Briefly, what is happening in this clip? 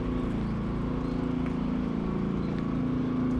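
Steady hum of road traffic.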